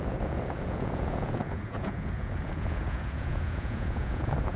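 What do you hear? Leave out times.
Wind buffeting the microphone: a loud, gusty low rumble with a constantly fluttering level.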